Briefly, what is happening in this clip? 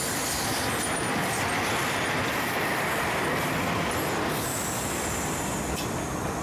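Prussian P8 steam locomotive passing close under steam, towing a diesel shunter.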